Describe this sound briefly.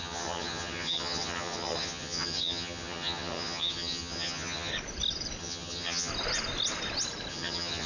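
Riverside bush ambience: insects trill in a high, pulsing chorus throughout, and many short bird chirps and calls sound over it.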